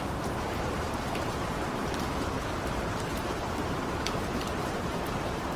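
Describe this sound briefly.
Steady rain: an even hiss with scattered sharp ticks of single drops.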